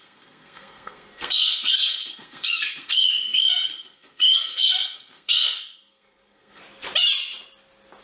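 Young galah screeching: a quick run of about eight harsh squawks, a pause, then one more squawk.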